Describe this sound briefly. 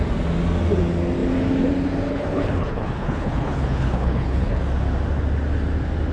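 Road traffic on a city street: cars driving past over a steady low rumble.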